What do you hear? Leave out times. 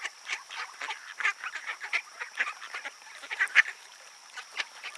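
A flock of mallard ducks calling: a busy, continuous chatter of short quacks, with a couple of louder single calls standing out.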